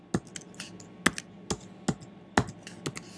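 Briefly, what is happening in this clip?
Computer keyboard typing.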